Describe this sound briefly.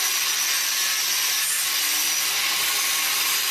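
Angle grinder running, a continuous grinding noise that starts abruptly and holds an even level.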